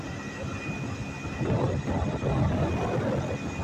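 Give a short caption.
Wind buffeting the microphone on a moving motorcycle, a loud rumble that swells and dips, over the motorcycles' engine and road noise.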